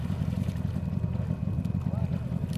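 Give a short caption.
Boat motor running steadily as a low rumble.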